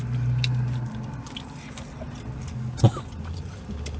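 Close chewing and small mouth clicks as French fries are eaten, over a steady low hum. About three seconds in, a short vocal sound stands out as the loudest moment.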